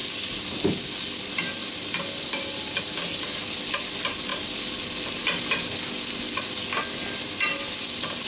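Guanciale sizzling as it browns in its own fat in a stainless steel pan, stirred with a wooden spoon. A steady high hiss with scattered small clicks and taps from the spoon, and one louder knock about half a second in.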